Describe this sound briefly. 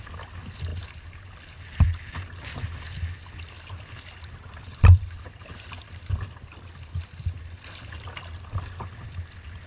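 Choppy water slapping and splashing against a kayak hull under way, over a low, uneven rumble.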